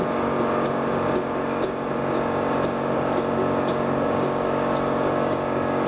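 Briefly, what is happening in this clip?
Tangye vertical steam engine running on compressed air after more than 35 years idle: a steady mechanical run with a regular light ticking, starting abruptly at the outset.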